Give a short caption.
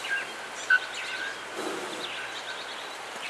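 Forest birdsong with the short, loud, ringing notes of a bare-throated bellbird (araponga) at irregular intervals.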